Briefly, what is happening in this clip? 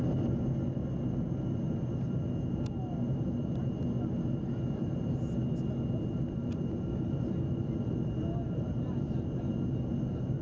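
Cabin noise of a Boeing 777 on descent, heard from a window seat beside its General Electric GE90-85B turbofan.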